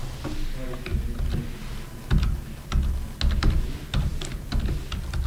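Computer keyboard keys tapped as a password is typed: a faint string of short, irregular key clicks.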